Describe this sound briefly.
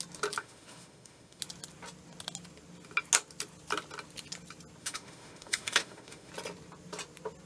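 Scattered small clicks and clinks of metal and plastic parts being handled and seated as a carburetor and its plastic air cleaner base are fitted back onto a small engine, over a steady low background hum.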